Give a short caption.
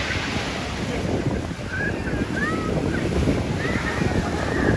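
Sea waves breaking and washing up Brighton's shingle beach.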